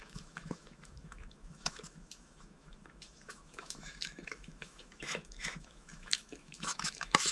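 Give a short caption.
A man eating rice and cabbage curry from a spoon close to the microphone, with wet chewing and mouth sounds and many short clicks of the spoon against his plate.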